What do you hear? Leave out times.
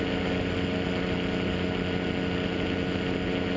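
Rotax 503 two-stroke twin engine of a Quicksilver GT400 ultralight running steadily at flight power, with propeller and air rush over the wing-mounted microphone.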